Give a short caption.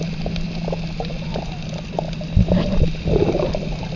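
Underwater water noise heard through a camera's waterproof housing: irregular muffled sloshing and bubbly gurgles.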